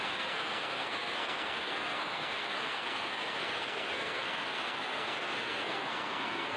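Water of a small stone-walled river rushing steadily, its current running fast.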